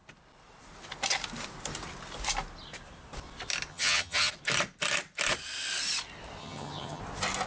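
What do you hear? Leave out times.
Power drill driving screws into wood.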